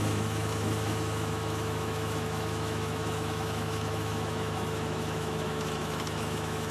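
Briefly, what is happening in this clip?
Kubota RTV 1140 CPX utility vehicle on Soucy tracks driving through deep snow.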